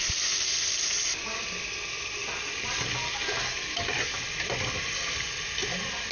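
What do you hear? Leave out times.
Chicken pieces sizzling loudly in hot oil in a pressure cooker pot.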